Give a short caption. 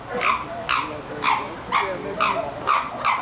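Chimpanzee pant-hoot calls.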